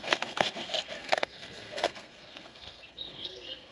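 Stiff red cabbage leaves rustling and snapping as the head is handled and harvested, with several sharp clicks in the first two seconds, the loudest about one and a half seconds in.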